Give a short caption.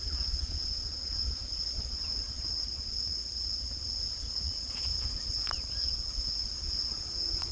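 Crickets trilling in a steady, high-pitched chorus.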